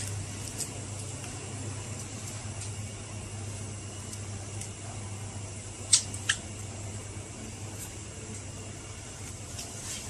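Steady low machine hum of a supermarket's indoor background noise, with two sharp clicks close together a little past the middle.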